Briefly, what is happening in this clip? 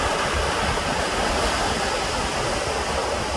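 Steady rush of ocean surf and wind at the shore. A few brief low thumps break through.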